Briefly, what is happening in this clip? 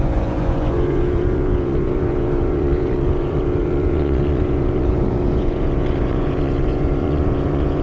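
Motorcycle engine running flat out at high, steady revs, with wind rushing past.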